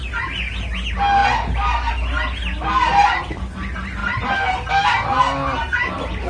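A brood of ducklings peeping, many short high calls overlapping in a continuous chorus.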